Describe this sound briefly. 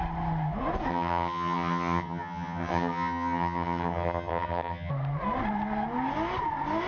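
In-cabin sound of an 800 hp Nissan S15 Silvia drift car being driven hard through a drift: the engine revs up and down again and again, with tyre squeal.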